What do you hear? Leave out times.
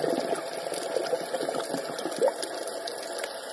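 Scuba regulator exhaust bubbles heard underwater.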